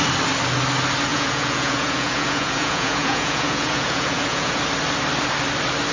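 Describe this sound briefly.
FC-G20 coconut grinding machine running with a steady motor hum.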